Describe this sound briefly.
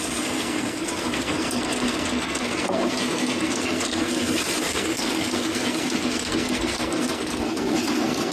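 Homemade soil sifter running: a perforated steel screen shaken by a flywheel-and-crank drive.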